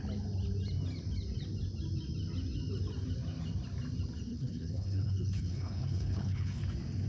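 Riverside forest ambience: a steady high drone of insects with many short, repeated bird chirps over it, above a low rumble.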